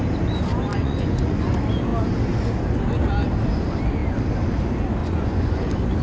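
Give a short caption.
Wind rumbling on the microphone over the steady chatter of people talking around it.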